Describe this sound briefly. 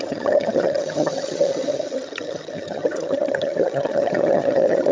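Scuba diver's breathing heard underwater.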